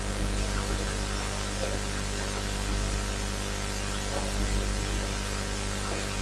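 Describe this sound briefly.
Steady low electrical mains hum from the recording chain, with a few faint scattered ticks.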